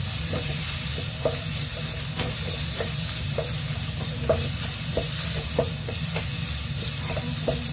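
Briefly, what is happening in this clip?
Tomato, onion and garlic sizzling in a wok while a wooden spatula stirs and scrapes them, its tip knocking lightly and irregularly against the pan, over a steady low hum.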